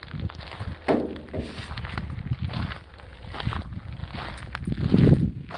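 Footsteps crunching on gravel, an irregular run of steps as someone walks along.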